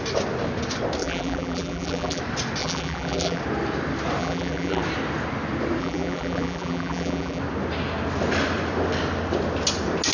Poznan, Piatkowo district, Szymanowskiego tram stop - ticket machine
a few people gathered around a ticket machine on a tram stop waiting for their turn to get their ticket.
Poznan, Poland, 2 March 2014